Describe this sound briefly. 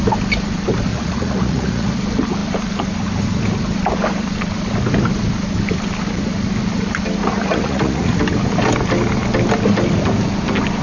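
Yamaha 70 hp outboard motor running steadily on a small inflatable boat, a constant low hum, with scattered small clicks and knocks on board.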